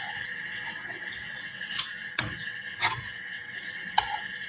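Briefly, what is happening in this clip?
Steel slotted spatula scraping and clicking against a non-stick frying pan in scattered knocks as it is worked under a sandwich to flip it.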